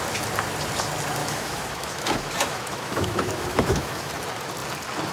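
Steady rain-like hiss of a wet street, with a few soft knocks and clicks about two to four seconds in and once more near the end.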